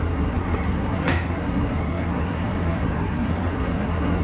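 A single sharp click of chopsticks against a bowl about a second in, over a steady low background rumble.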